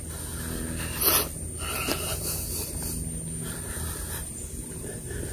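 A person breathing close to a phone microphone while walking, with a few short breaths or sniffs over a low steady hum.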